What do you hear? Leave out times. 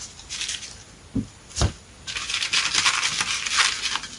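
Sheet of model-aircraft tissue paper rustling and crinkling softly as hands lay it dry over a balsa wing frame and smooth it down.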